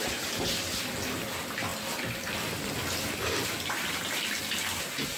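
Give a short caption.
Handheld shower running, its spray rinsing a wet Labrador retriever's coat in a bathtub: a steady rush of water.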